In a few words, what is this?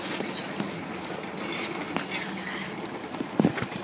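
freight train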